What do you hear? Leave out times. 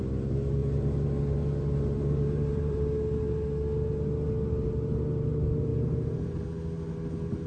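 Speedboat engine running hard under way.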